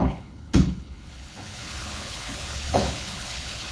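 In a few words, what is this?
frying food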